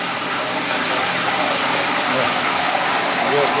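Meat frying in a wok over a gas burner: a steady, loud sizzle like rain. A voice speaks briefly near the end.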